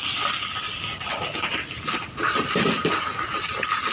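Plastic bubble wrap rustling and crinkling as a small package is unwrapped by hand, with a few sharper crackles.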